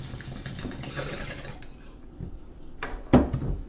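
Water in a bong bubbling as a hit is drawn through it, stopping a little under two seconds in. About three seconds in comes a sharp knock as the bong is set down on the table, with a smaller knock just after.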